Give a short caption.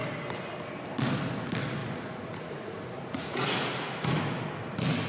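Basketball being dribbled on a hardwood gym floor.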